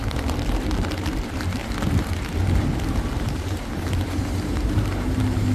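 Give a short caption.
Outdoor ambience of steady rain with a continuous low rumble underneath.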